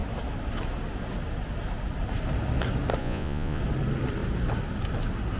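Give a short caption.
City street ambience: a steady hum of road traffic with cars passing.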